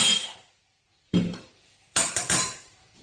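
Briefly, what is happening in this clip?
Kitchen utensils and dishes clinking and knocking: a handful of separate sharp knocks.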